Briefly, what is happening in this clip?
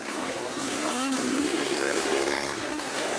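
Motocross dirt bike engines revving on the track, their pitch rising and falling over and over as the riders work the throttle.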